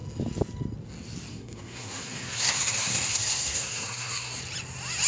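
Homemade radio-controlled 4x4 truck driving over grass. From about halfway through its motors and gears whine loudly, the pitch rising and falling as it speeds up and slows down, loudest near the end.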